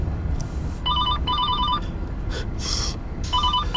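Incoming-call ringtone playing through a car's hands-free system: pairs of fast trilling beeps, about a second in and again about three and a half seconds in. A low steady cabin rumble runs underneath, and a short hiss comes about three seconds in.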